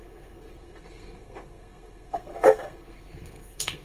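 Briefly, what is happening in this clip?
A latex modelling balloon being handled and twisted.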